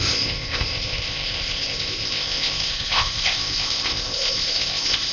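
Curry leaves sizzling and crackling in hot melted butter in a nonstick kadhai, stirred with a silicone spatula. A steady hiss is full of small pops and grows a little louder, with one sharper crack about two and a half seconds in.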